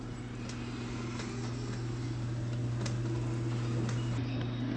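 Steady low electric hum from the QS138 electric motor of a converted dirt bike creeping forward at low speed. It holds one pitch and grows slowly louder, with a few faint ticks.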